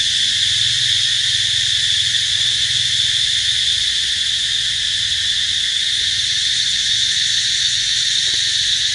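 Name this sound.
insects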